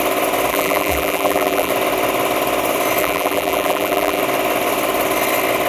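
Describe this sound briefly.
8mm film projector running with a steady mechanical whir and hum.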